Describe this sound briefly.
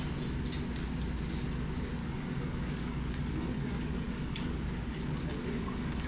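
A steady low rumble, with a few light, sharp clinks of chopsticks and spoons against plates and bowls.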